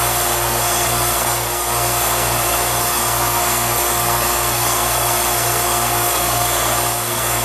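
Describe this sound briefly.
Vacuum pump running steadily while pulling a deep vacuum, around 100 microns, on a refrigerant hose.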